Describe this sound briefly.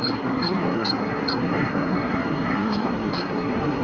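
Small piezo buzzer of a homemade earthquake alarm beeping in short, irregular high-pitched bursts as the board is shaken and the hanging nut swings against the contact ring, closing the circuit.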